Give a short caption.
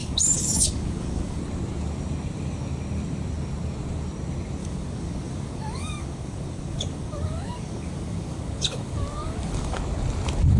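Baby monkeys giving short, rising squeaky calls.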